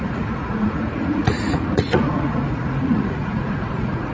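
Semi-automatic wire soldering machine working, with a steady low hum. About one and a half seconds in come two short, sharp hisses half a second apart as it cycles.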